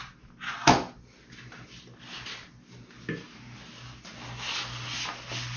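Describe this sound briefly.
X-tube grip tubing being rubbed and pushed along a PVC pipe handle, making a run of short scraping strokes and a longer rubbing hiss.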